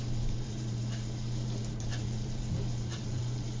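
Steady low hum and faint hiss of the recording setup's background noise, with a few faint computer-mouse clicks.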